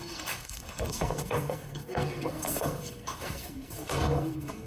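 Knocks, bumps and rubbing of a phone camera being handled and set in place, with a loud bump about four seconds in and another near the end.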